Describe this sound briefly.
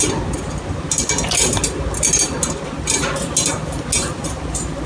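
Two yellow-crowned amazon parrots' beaks clicking, crunching and scraping on a small wooden toy as they tug and chew at it, in irregular runs of sharp crackly clicks. One short high squeak late on.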